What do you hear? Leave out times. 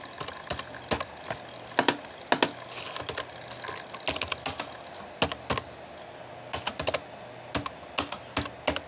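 Typing on a slim, low-profile white keyboard.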